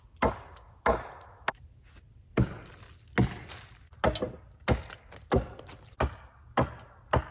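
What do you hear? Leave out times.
Wood being chopped by hand.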